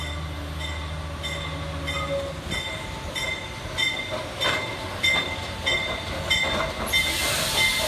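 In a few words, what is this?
diesel locomotive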